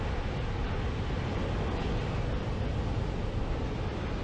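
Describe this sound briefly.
Rough storm surf breaking and washing in, with strong wind buffeting the microphone in a steady low rumble.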